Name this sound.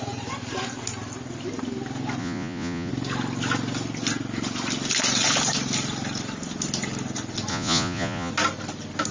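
water splashing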